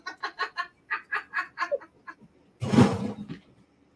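A person laughing: two runs of quick, rhythmic ha-ha pulses, followed about three seconds in by a short, loud burst of noise.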